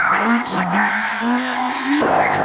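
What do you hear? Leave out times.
Mk2 Ford Escort rally car's engine revving hard, its pitch swooping up and down in quick swells as the car is drifted, with tyre squeal.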